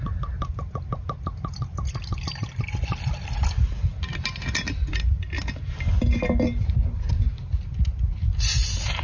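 A drink being poured from a bottle, glugging in a quick even run of gurgles that rise slightly in pitch as the cup fills, followed by scattered clinks. A short hiss comes near the end.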